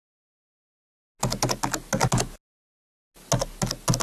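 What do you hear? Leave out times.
Typing on a keyboard: four bursts of rapid, irregular key clicks separated by dead silence.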